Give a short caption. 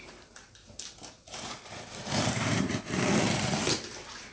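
Packaging being handled: irregular rustling and clicking.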